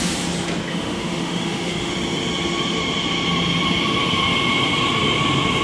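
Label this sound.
electric train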